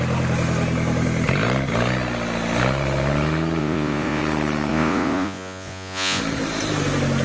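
Engine of a modified off-road 4x4 working through mud: running steadily, then revving up about one and a half seconds in and holding the higher revs. A little past halfway it drops off suddenly, then settles back to a lower steady note.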